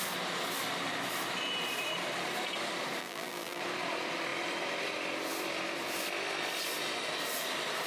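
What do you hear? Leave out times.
Steady morning street-traffic din from cars, buses and motorcycles running on a city road.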